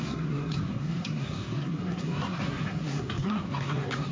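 Light clicks and scrapes of a plastic fork twirling spaghetti on a paper plate, over a steady low hum. A short voiced sound comes about three and a half seconds in.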